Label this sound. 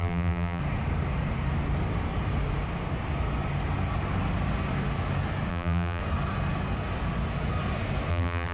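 airplane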